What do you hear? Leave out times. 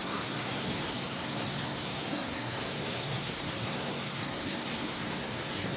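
A small waterfall cascading over rocks, water rushing steadily.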